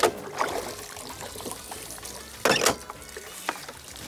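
Bow-mounted electric trolling motor being lifted and stowed on its mount: a sharp knock just after the start, then a louder double clunk near three seconds and a lighter knock after it.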